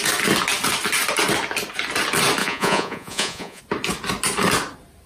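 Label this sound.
paper bag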